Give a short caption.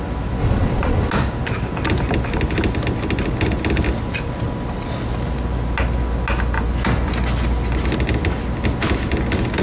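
Irregular small clicks and taps of a magnetic Phillips screwdriver working the ink-damper screws on an Epson 8550 printhead carriage, with a few louder clicks in short clusters and the odd clink of a small metal screw.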